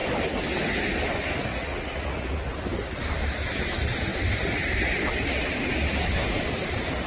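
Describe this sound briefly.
Wind buffeting the microphone over a steady rushing noise.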